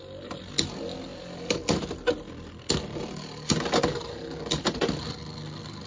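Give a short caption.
Two Beyblade X tops, Wyvern Gale and Rhino Horn, spinning against each other in a plastic Beyblade stadium. A steady whir is broken by sharp, irregular clicks as the tops strike each other and the stadium wall.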